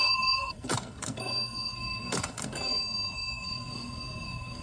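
Small bell on a Hollerith census tabulator ringing three times, signalling each counted card. Sharp mechanical clunks fall between the rings. The first ring is cut short and the last fades slowly away.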